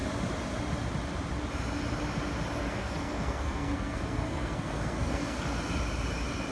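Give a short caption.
MTR East Rail Line MLR electric multiple-unit train running into the platform and slowing to a stop.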